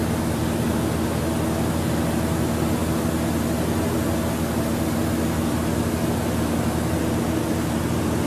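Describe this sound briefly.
Walter Helitronic Vision CNC tool grinder running inside its closed enclosure: a steady hiss of coolant spraying in the work area over a steady machine hum.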